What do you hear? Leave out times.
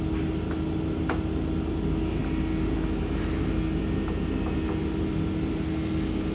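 Steady hum of a window air conditioner running, with a few short taps of pencil and drafting tools on the drawing table.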